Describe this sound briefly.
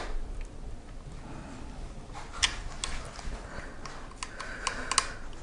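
Hex key clicking and knocking against a metal handlebar clamp bracket as its bracket screw is tightened: irregular sharp clicks.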